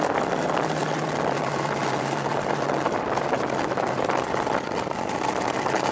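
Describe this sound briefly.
Fox V4 ultralight aircraft engine running on the runway.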